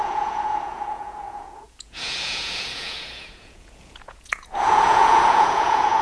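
A man taking slow deep breaths: a long breath out through the mouth, a quieter breath in about two seconds in, a few small mouth clicks, then another long breath out starting near the five-second mark.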